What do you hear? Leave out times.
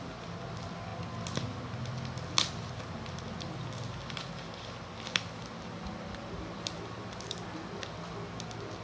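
A box cutter slicing open a parcel's plastic wrapping, the plastic crinkling.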